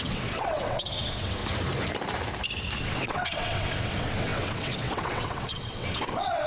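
A tennis rally on a hard court heard over a TV broadcast: sharp strikes of racket on ball, with the players' short vocal grunts on their shots and a crowd murmur behind.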